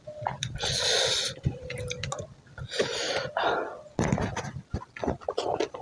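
Eating sounds: two soft breathy hisses, then chewing with many wet mouth clicks and smacks from about four seconds in, as a mouthful of rice and spicy shrimp balado is eaten by hand.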